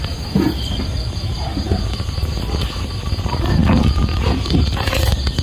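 Wood fire burning in an open hearth, crackling with a few sharp pops, the loudest a little after three and a half seconds in and again near the end.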